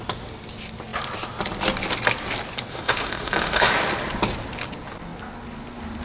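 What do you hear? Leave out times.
A bunch of keys jangling and clinking as they are handled.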